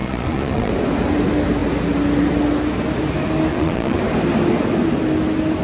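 Street traffic on a slushy road: heavy vehicles' engines running steadily and tyres on wet slush as a box truck and city buses move off, with an engine drone that rises slightly in pitch partway through.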